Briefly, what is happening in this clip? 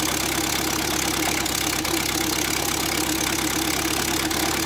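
Ford Model A four-cylinder flathead engine on a run stand starting from cold.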